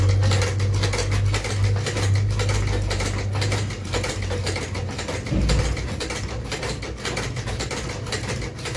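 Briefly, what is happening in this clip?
Shoe-repair leather sewing machine stitching a shoe sole, its needle running in a rapid, steady clatter. A low hum lies under it for much of the time.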